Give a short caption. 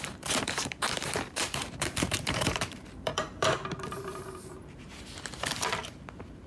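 Plastic packaging of a throat-lozenge candy bag crinkling and tearing as the bag is handled and opened. The sound comes in irregular bursts of rustling with quiet pauses between them.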